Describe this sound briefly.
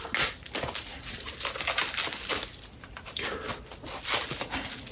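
Plastic shrink wrap being torn and peeled off a Blu-ray SteelBook case: scattered crinkling and tearing with several sharp clicks.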